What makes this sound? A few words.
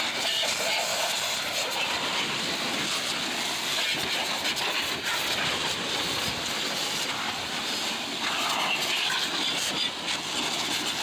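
pressure washer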